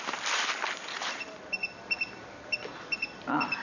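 Soft rustling in the first second, then a string of short, high chirps, several in quick pairs, from a small bird.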